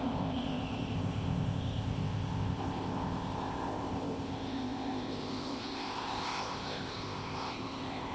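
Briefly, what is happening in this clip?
Race car engines running loud on an asphalt oval, rising and falling in pitch as several cars lap past.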